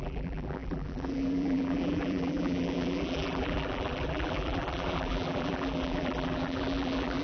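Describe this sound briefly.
Dirt bike engine running under way, its revs climbing and dropping back again and again as the rider accelerates, with wind rushing over the microphone.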